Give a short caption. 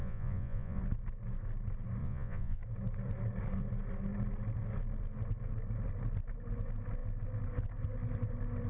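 Steady low rumble of wind buffeting the microphone, with rolling noise, on a camera mounted low on a moving bike or similar ride, plus scattered small rattles.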